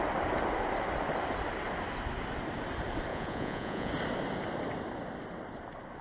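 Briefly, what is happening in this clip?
Sea waves breaking and washing up a pebble beach. The surf dips briefly.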